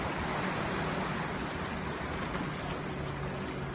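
Waves on a rough sea washing steadily, a continuous rushing noise that swells and eases gently, with a faint low hum underneath.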